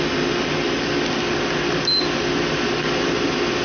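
One short, high-pitched beep about two seconds in from a handheld infrared surface thermometer taking a reading on a hot laptop's case, over a steady low hum.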